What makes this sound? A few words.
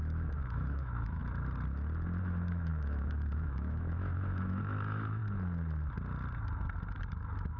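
motorcycle engine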